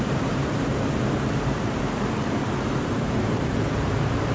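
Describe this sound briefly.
Steady rush of air from the circulation fans and refrigeration of a walk-in dry-aging cooler, with a faint low motor hum underneath.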